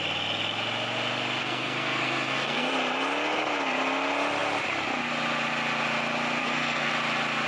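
Off-road sand rail engine revving during a burnout, the rear tyre spinning in the dirt and smoking. The revs climb about a second in, hold high and wavering for a couple of seconds, then drop back sharply about five seconds in, over a steady hiss.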